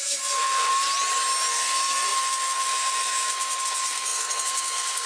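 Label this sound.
vacuum cleaner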